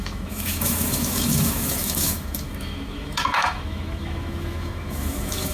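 Water running from a kitchen tap into a ceramic bowl of rice cakes, in two spells, with one sharp clack a little over three seconds in.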